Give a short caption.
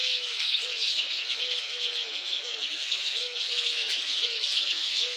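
A dense chorus of many small birds chirping at once.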